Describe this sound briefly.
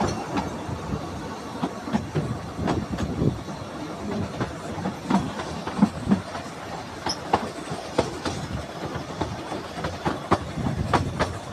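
Narrow gauge steam train under way, heard from inside a carriage: the coach runs with a steady rumble while its wheels click and knock irregularly over the rail joints.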